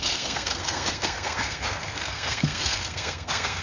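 Double layer of aluminium foil being folded tight around a rack of ribs, crinkling and crackling irregularly.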